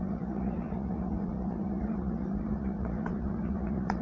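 A steady low hum over a background hiss, with a few light clicks and taps from a cardboard smartwatch box being handled and pried open about three and four seconds in.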